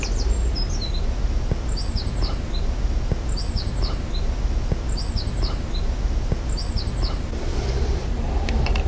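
A songbird singing the same short phrase of quick, high, falling notes over and over, about every second and a half, against steady low background noise. A few light clicks near the end.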